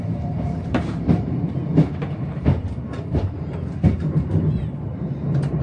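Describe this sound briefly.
Passenger train under way, heard from inside the carriage: a steady low rumble with irregular knocks from the wheels and running gear.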